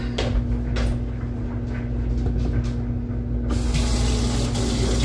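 A few light clicks, then a kitchen tap turned on about two-thirds of the way in, water running steadily into the sink.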